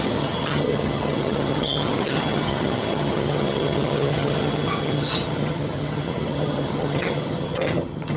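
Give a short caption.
Steady running noise inside a NSW Xplorer diesel railcar, with a few sharp clunks and knocks from a fold-down baby change table and toilet fittings being handled.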